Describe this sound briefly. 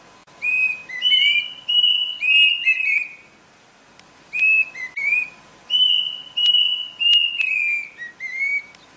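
Kedasih cuckoo singing: runs of loud whistled notes, each run of about eight notes sliding down in pitch, repeated with short pauses.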